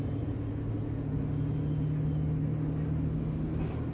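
City bus engine running as the bus drives along, heard from inside the cabin: a steady low drone that steps up slightly in pitch about a second in, over road noise.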